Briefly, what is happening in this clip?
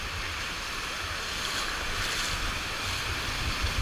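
Whitewater rapids rushing and churning around an inflatable raft, with wind buffeting the microphone.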